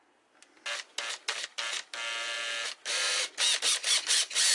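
Electric drill boring new holes in a metal plate, the trigger pulsed in short bursts with one steady spell of motor whine in the middle.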